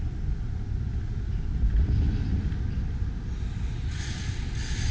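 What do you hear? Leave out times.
Street traffic going by, with a low, gusty rumble throughout.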